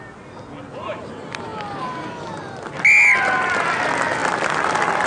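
Stadium crowd murmuring while a rugby penalty kick is in the air, then a short, loud blast on the referee's whistle about three seconds in as the penalty goal is given, followed by crowd applause and voices.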